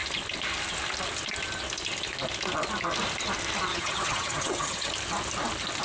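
Battered pork pieces deep-frying in a wok of hot oil: a steady sizzle full of quick crackles and pops. A metal utensil stirs through the oil about midway.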